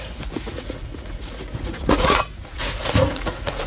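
Metal trading card tin being handled and opened: quiet rubbing, then one sharp metallic clank about two seconds in, followed by a few lighter clicks.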